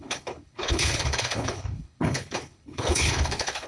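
Bajaj Boxer's single-cylinder four-stroke engine turned over twice by the kick-starter without firing. Each kick gives about a second of rapid chuffing turnover. It is a light crank with the engine not started, after the clutch rebuild and fresh oil.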